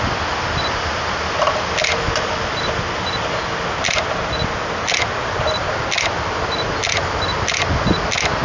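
Steady distant rumble of the Antonov An-12's four turboprop engines at takeoff power. From about two seconds in, a run of sharp, high clicks comes roughly once a second and is louder than the engines.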